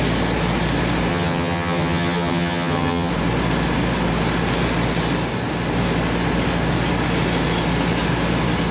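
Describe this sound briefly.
Steady low mechanical hum with hiss.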